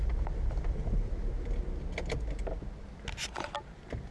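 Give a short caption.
Car driving, heard from inside the cabin: a low road and engine rumble that fades away as the car slows and pulls up to a stop.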